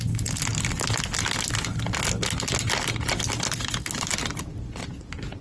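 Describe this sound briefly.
Thin clear plastic bags crinkling and rustling as they are handled and torn open, with scattered sharp clicks.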